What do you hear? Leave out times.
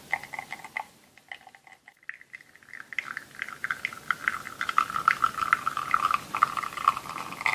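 Espresso machine pulling a shot: the pump running while coffee streams and spatters from a bottomless portafilter into a cup.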